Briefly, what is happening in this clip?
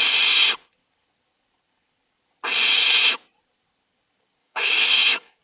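Barn owl nestlings giving their hissing, snore-like food-begging calls.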